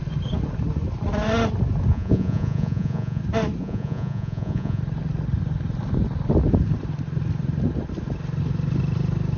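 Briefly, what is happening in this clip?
Motorcycle engine running steadily at low, even revs, heard from on the moving bike.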